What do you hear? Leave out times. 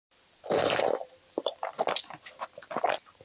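Close-miked eating sounds: slurping, chewing and swallowing of strawberry-milk-soaked cheesecake spooned straight from the container's rim.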